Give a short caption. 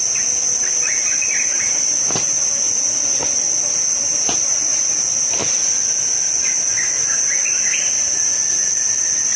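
Insects keeping up a steady, high-pitched drone in forest, with a few short bird chirps and a few faint clicks now and then.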